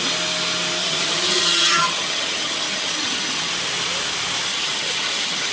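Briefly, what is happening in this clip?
A 400 W spindle on a hobby CNC router runs with a steady whine while it drills holes in an MDF board.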